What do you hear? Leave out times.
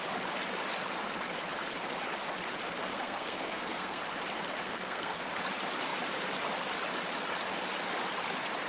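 Small mountain creek flowing over rocks and little cascades: a steady splashing rush of water with no change.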